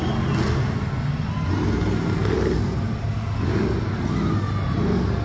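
Monster truck engines running with a loud, steady low rumble that swells and eases a little as a truck creeps forward.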